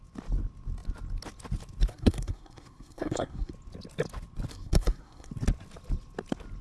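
Irregular light taps, knocks and handling noises of brushwork on a fiberglass lawn-tractor hood: a paintbrush dabbing resin into fiberglass cloth and being laid down in a plastic mixing dish.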